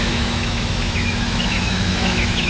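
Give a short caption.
Quadcopter's 900 kV brushless motors and propellers humming steadily while it hovers in GPS hold.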